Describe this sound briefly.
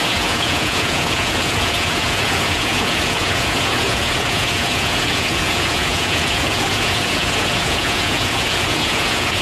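Steady, even background hiss with no distinct events, and a faint steady hum beneath it.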